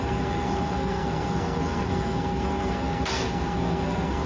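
Steady room hum with a faint constant tone, broken by one short light tap about three seconds in and a fainter tick a second and a half later.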